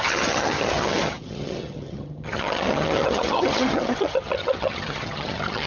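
Water splashing and churning at the side of a boat, in three bursts of rushing noise.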